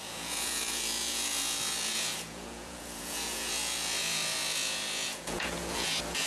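Bench grinder motor running steadily while a micarta knife handle is rubbed first on the belt grinder and then against a spinning cloth buffing wheel. Irregular scuffs and ticks come in over the last second and a half as the handle is worked against the wheel.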